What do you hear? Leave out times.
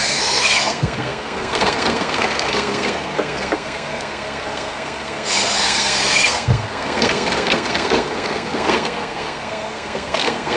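Ponsse Scorpion forest harvester running steadily while its harvester head processes a stem.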